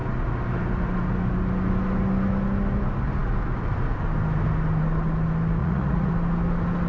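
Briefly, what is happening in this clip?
Nissan 350Z's V6 engine heard from inside the cabin while driving, with road and tyre noise.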